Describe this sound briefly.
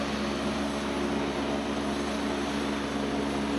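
Twin-turbine AgustaWestland A109 helicopter running on the ground with its rotors turning before takeoff: a steady engine whine and rotor drone that holds level throughout.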